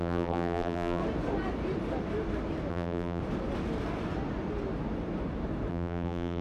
Hamburg, Deutschland - Hamburg station
Hamburg Hauptbahnhof. The gigantic main station of Hamburg. Arriving by the S3 line, sounds of the trains. An ICE train leaving to Karlsruhe and a completely desesperated guy missing his train.
Hamburg, Germany, April 2019